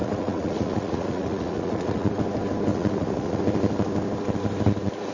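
Beaten egg frying in a greased nonstick pan: a steady, dense crackling sizzle with a steady hum underneath.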